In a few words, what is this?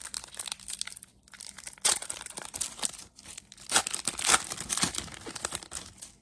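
foil wrapper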